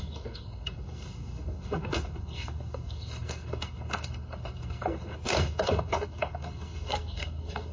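Scattered clicks and knocks of a scooter's plastic lower body panel being handled and shifted by hand. A sharp knock about five and a half seconds in, followed by a few quick clatters, is the loudest. A low steady hum runs underneath.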